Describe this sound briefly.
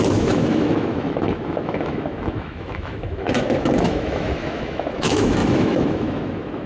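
Fireworks going off all across a town.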